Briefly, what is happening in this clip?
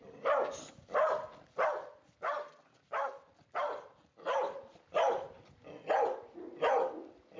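Dog barking aggressively.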